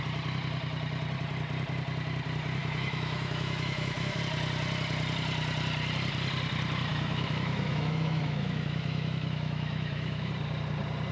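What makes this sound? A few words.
motorcycle engine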